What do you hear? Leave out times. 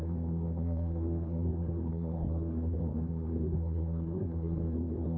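Pipistrel Virus SW ultralight aircraft's engine and propeller running steadily in flight.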